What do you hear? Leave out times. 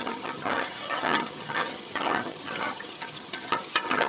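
Cooking at a street-food stall: a utensil stirring and knocking in a pan of simmering street food.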